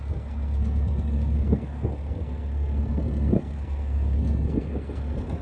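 An engine idling with a steady deep hum, with a couple of short knocks about one and a half and three seconds in.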